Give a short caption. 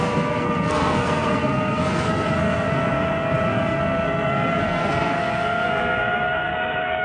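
DJI FPV quadcopter's motors and propellers whining: several steady tones that drift slowly up and down in pitch as the throttle changes.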